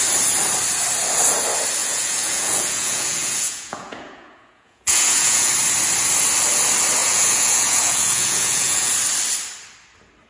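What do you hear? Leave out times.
Gravity-feed compressed-air paint spray gun hissing in five trigger-pulled passes while painting a metal panel.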